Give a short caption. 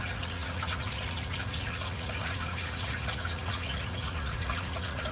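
Water trickling and dripping steadily into a fish-rearing tub, over a steady low hum.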